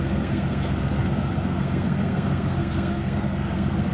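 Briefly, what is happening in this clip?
Steady low drone of a pole-and-line fishing boat's engine, with rushing water and a few faint knocks.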